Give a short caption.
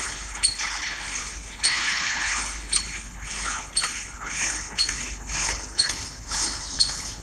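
Pedal-powered hacksaw machine sawing a wooden rod held in a bench vice.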